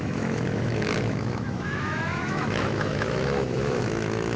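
Several motocross dirt bike engines revving as the bikes race past, their pitch rising and falling over a continuous loud rumble.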